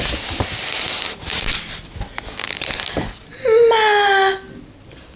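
Crinkling and rustling of a wrapper being handled, with sharp crackles, for about three seconds. A little after that a voice holds one short pitched note for about a second.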